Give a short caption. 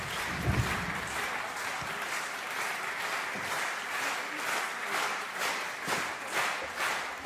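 Audience applauding.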